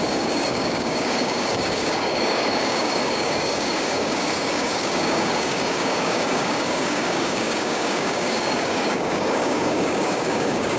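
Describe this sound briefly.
Steam-hauled excursion train behind locomotive Ja 1271 running at speed: a steady rushing noise of wheels on rail, with a faint high whine through much of it.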